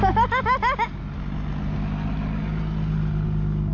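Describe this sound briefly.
Gas golf cart engine running under throttle as the cart spins and slides through snow.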